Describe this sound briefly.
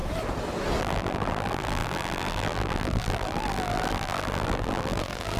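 FPV quadcopter's brushless motors and propellers whining, the pitch rising and falling over and over as the throttle changes, with wind rushing over the onboard camera's microphone.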